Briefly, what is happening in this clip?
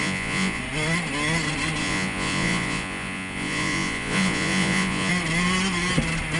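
2008 Yamaha YZ125's 125 cc two-stroke single-cylinder engine under way on a dirt trail, its pitch rising and falling over and over as the throttle is opened and closed.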